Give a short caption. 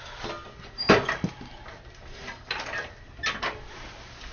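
Irregular metal clanks, clicks and rustling as a new drive belt is forced by hand onto a Toro snowblower's pulley.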